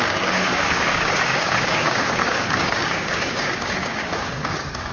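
Audience applauding in an auditorium, dying down near the end.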